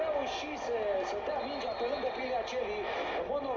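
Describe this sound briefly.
A man's voice giving football match commentary, speaking without a break, played through a television speaker.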